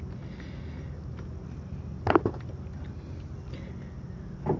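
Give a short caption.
A few light clicks and taps from hands handling a brass coolant temperature sensor at its engine port.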